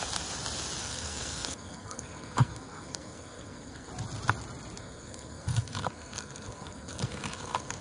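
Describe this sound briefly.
Knife chopping on a wooden cutting board, a run of sharp taps.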